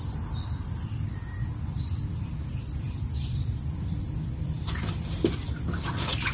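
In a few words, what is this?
mink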